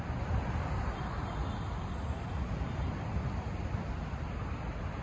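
Steady rushing noise of sea surf and wind, swelling a little about a second or two in.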